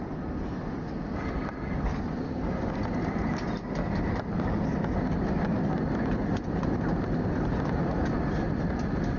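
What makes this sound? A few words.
airliner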